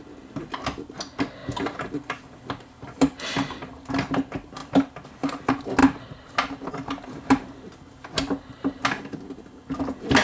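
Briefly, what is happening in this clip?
Irregular clicks, knocks and light rattles of a Technics SL1400MK2 turntable's parts and clear plastic dust cover being handled during reassembly.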